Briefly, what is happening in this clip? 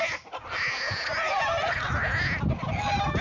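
Mother hen squawking and cackling loudly without letup as she attacks a hawk, her defensive calling against the predator, with short sharp scuffling and wing sounds mixed in.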